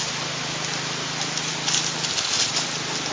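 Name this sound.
leaf rustle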